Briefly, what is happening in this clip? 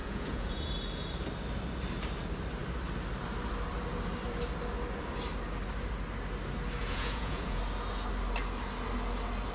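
Steady low rumble of motor vehicles, with background voices and a few sharp clicks.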